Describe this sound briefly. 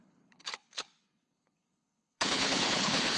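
Browning M1919 machine gun, rechambered for 7.62x54R and belt-fed from a Maxim 08/15 drum, firing two long bursts on full auto.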